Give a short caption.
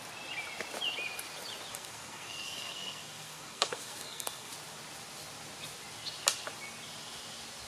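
Outdoor woodland ambience: a steady hiss with a few short high bird chirps and several sharp clicks or snaps.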